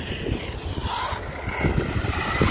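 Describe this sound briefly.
Battery-powered RC monster truck driving on concrete: its electric motor whines, the pitch rising and falling with the throttle, over a steady rumble of noise.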